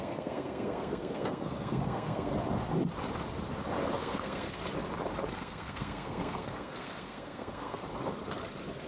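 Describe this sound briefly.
Steady rumbling wind noise on the microphone.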